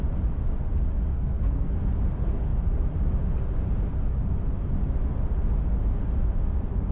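Steady cabin drone of a Mercedes-Benz Tourismo coach cruising at motorway speed, heard from the driver's seat. The low engine and driveline hum is mixed with tyre noise on a wet road, with no change in pitch or level.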